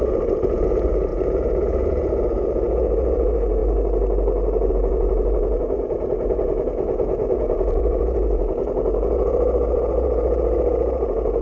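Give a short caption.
Honda XR600 dirt bike's air-cooled single-cylinder four-stroke engine running steadily as the bike rides a dirt track, heard from a GoPro mounted on the bike.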